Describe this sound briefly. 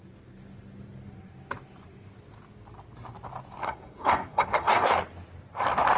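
Mini Oreo cookies rattling against each other and the walls of a clear plastic tub as it is shaken.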